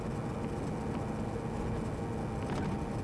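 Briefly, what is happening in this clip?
Steady engine and road rumble heard from inside a moving tour bus.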